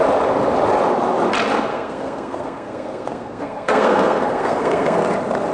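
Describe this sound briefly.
Skateboard wheels rolling over concrete paving in two runs, each starting suddenly.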